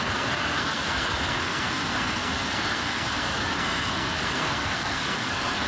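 A waterfall's steady rush of falling water, an even noise with no breaks.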